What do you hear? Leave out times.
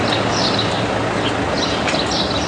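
Small birds chirping again and again in short, high calls over a steady low hum and a broad rumble that slowly fades a little.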